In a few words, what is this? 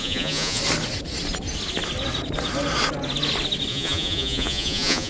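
bird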